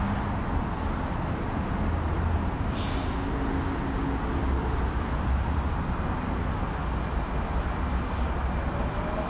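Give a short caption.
Low steady rumble of passing vehicles.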